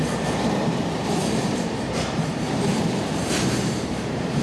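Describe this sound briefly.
A long container freight train passing close by. Its loaded container flatcars make a steady heavy rumble, with a repeated clatter of wheels over the rail joints.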